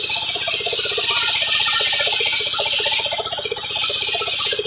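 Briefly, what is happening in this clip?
Belt-driven circular saw bench ripping a board lengthwise: a loud, high rasping hiss over a rapid rattle.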